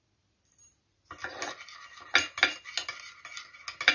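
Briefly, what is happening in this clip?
A metal teaspoon stirring in a small ceramic bowl, scraping and clinking against its sides as it mixes salt and pepper into lime juice.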